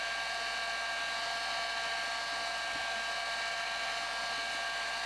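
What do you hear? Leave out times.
Electric heat gun running steadily: its fan blows with an even rush of air and a steady whine of several pitched tones. It is heating foam so the pieces fuse together without glue.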